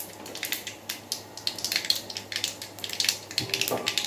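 Mustard seeds and whole spices spluttering in hot oil in a kadai: rapid, irregular crackles and pops.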